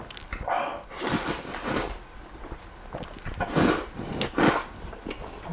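A man slurping thick spicy instant ramen noodles (Neoguri) off chopsticks, several loud slurps in a row, the loudest around three and a half to four and a half seconds in.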